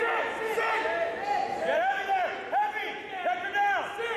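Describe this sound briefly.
Many voices shouting at once in a large gym: spectators and coaches yelling encouragement over each other during a wrestling bout, loud throughout.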